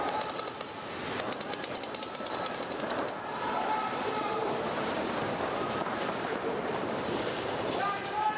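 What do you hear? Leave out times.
Paintball markers firing rapid strings of shots, several guns overlapping in a fast crackle of pops.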